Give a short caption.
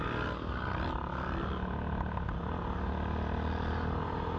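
Quad bike (ATV) engine running under way, heard from on board. The sound is steady and loud, and its pitch rises and falls with the throttle.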